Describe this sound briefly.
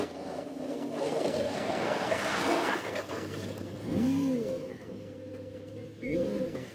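Pickup truck plowing snow with a SnowDogg MD80 blade.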